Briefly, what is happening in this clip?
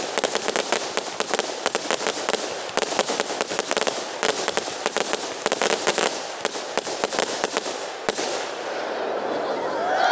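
Aerial fireworks display in a rapid, unbroken barrage.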